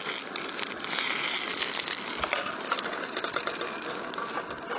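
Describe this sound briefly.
Small pieces of food sizzling and frying in oil in a titanium frying pan on a gas canister stove, with the clicks and scrapes of a utensil stirring them now and then.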